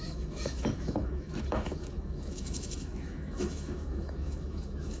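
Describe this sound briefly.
Scattered sharp clicks and taps from handling a plastic seasoning shaker and utensils over a bowl of beaten eggs, over a low steady hum.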